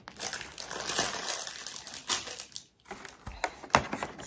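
Crinkling of a small plastic blind bag being handled, then rustling of the cardboard toy packaging with a sharp tap a little before the end.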